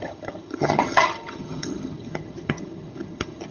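Hard plastic figure parts clicking and knocking as clear effect pieces are pushed onto a round display base; the loudest knock, about a second in, rings briefly, and a few lighter clicks follow.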